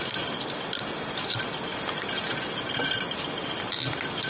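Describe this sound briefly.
Fine copper wire being wound onto a fly-tying hook held in a vise and pinched into a thorax ball by the fingers.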